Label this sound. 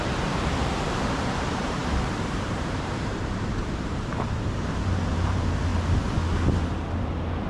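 stream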